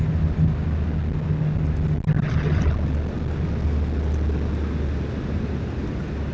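A distant engine's low, steady drone, easing off slightly toward the end, with a brief hiss about two and a half seconds in.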